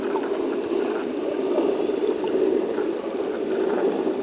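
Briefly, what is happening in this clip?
Underwater ambient sound: a steady, muffled watery rush, with faint, scattered short clicks and chirps over it.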